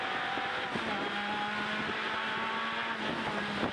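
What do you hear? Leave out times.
Renault Clio N3 rally car's 2.0-litre four-cylinder engine heard from inside the cabin at racing speed on a circuit lap. The engine note climbs and drops between corners, with a few brief breaks at the gear changes.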